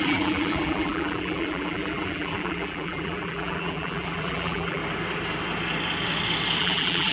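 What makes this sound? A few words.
bus engine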